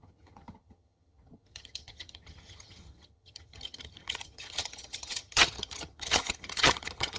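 Foil trading-card booster pack crinkling and tearing as it is opened by hand. It is quiet at first, then turns into dense crackling from about three and a half seconds in, loudest near the end.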